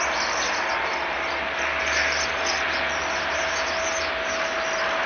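Jet noise from a Boeing 787-9's Rolls-Royce Trent 1000 engines as the airliner rolls out on the runway after landing: a steady roar with a steady whine in it.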